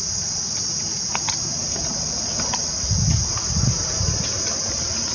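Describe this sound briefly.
Steady high-pitched drone of insects.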